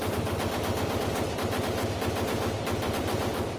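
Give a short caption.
AR-15-style rifle fired as a magazine dump.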